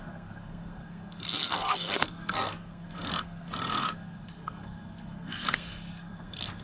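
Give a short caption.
Spinning reel being cranked in several short spurts, its gears giving a faint scraping whir each time.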